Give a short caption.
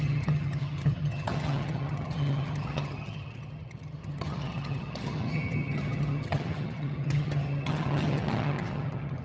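Badminton rackets striking a shuttlecock in a rally, a run of sharp taps, with sneakers briefly squeaking and footfalls thudding on the wooden court floor.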